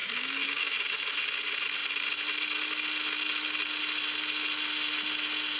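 BLACK+DECKER one-touch electric coffee grinder switched on with a push of its lid button: the motor spins up within half a second to a steady high whir, with the rattle of the blades chopping whole coffee beans into grounds.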